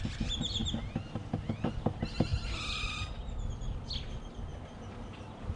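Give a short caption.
Birds chirping and calling.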